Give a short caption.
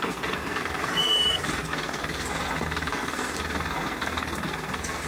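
Sailboat's inboard auxiliary engine running at idle after being started for raising the anchor.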